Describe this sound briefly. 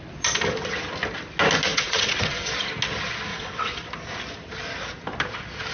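Plastic toy hockey players and puck clicking and clattering on a Playmobil tabletop rink as they are pushed and shot by hand.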